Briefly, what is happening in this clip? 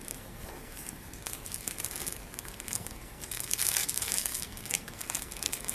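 A kitten's claws scrabbling and scratching on a corrugated-cardboard cat scratcher as it wrestles a plush toy.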